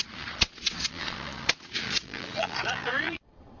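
A string of gunshots, three loud sharp reports and some fainter ones, spaced roughly half a second to a second apart over a steady rushing noise, with a man's voice near the end. It all cuts off abruptly about three and a half seconds in.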